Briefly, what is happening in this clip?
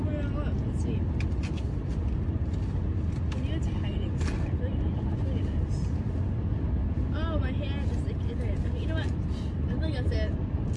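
Steady low road and engine rumble inside a moving car's cabin, with scattered short clicks and rustles over it.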